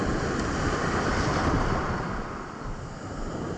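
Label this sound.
wind and surf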